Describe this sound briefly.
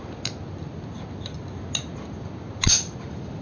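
Skif Shark II folding knife being worked open and shut by hand: a run of quick light clicks.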